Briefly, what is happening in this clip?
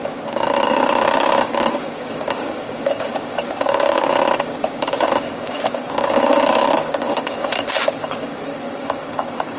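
Hand tools working thick leather.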